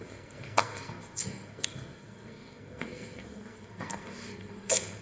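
A handful of short sharp clicks and knocks over quiet room tone, the loudest about one and a half seconds in and again near the end.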